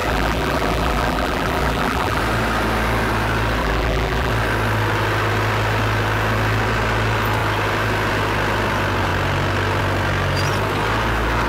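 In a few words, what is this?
tractor engine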